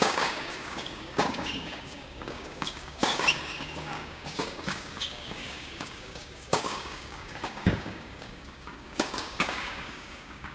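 Tennis balls struck by rackets and bouncing on an indoor hard court during a rally. The sharp pops come about every one to two seconds and echo in the hall, with a dull thud about seven and a half seconds in.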